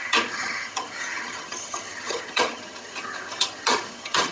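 Sharp plastic clicks and taps as a DDR3 RAM stick is pushed into a motherboard memory slot and its retaining clips snap shut. There are several separate clicks, the loudest three close together near the end.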